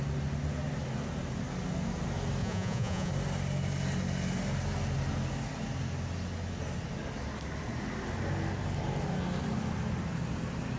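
Street traffic: cars and motor scooters running on the road, a steady low engine rumble that swells twice as vehicles pass.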